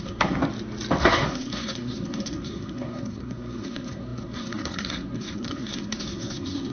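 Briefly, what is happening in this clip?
Foil wrapper crackling and tearing in short rustles as a small child's fingers peel it off a chocolate surprise egg.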